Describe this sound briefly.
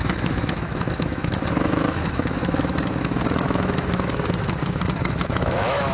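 Motorcycle engine idling loudly, its exhaust giving a rapid, uneven popping beat over a steady low rumble.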